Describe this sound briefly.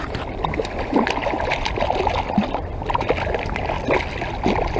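Hooked brook trout thrashing at the surface beside a float tube, a run of small irregular splashes and drips.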